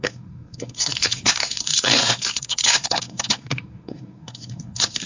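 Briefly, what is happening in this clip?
Foil wrappers of 2019 Bowman Chrome baseball card packs being torn open and crinkled by hand, one pack after another.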